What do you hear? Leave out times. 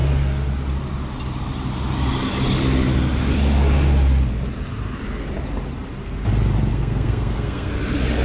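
Busy road traffic: vehicle engines rumbling past, swelling and fading.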